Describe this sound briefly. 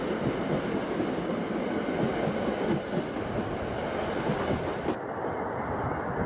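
An NJ Transit ALP-45DP locomotive runs close by on diesel power, its engine running steadily as it pulls out with its train rumbling past.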